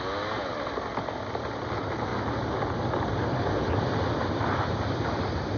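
Chainsaw engine running steadily as it cuts into a tree, its pitch wavering near the start.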